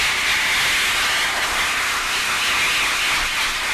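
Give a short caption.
Livestock blower running steadily, a hose nozzle blasting air into a lamb's wool to blow out dirt and debris and dry the fleece. The sound is an even, loud hiss.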